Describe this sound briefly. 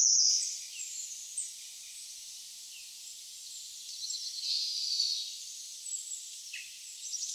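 Birds chirping.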